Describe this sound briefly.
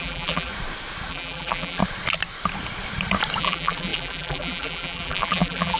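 Water lapping and splashing against a GoPro's waterproof housing held at the surface while swimming, in irregular sharp slaps and gurgles over a steady rush of water.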